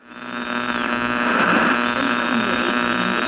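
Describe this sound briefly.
Radio receiver being tuned across the dial.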